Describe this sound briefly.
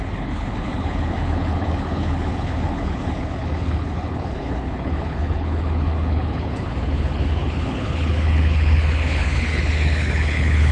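Diesel engine of a Mercedes-Benz highway coach running as it pulls away and drives off along the road.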